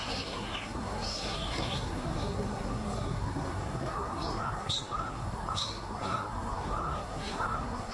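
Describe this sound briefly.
Several small birds chirping and twittering on and off, over a steady background hiss, with a few sharp clicks.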